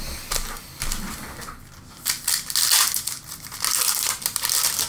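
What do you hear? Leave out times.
Hockey card pack wrappers being torn open and crinkled by hand: irregular rustling broken by several short, sharp rips.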